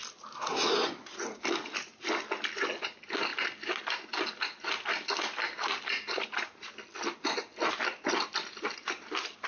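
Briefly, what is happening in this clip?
A person chewing food close to the microphone.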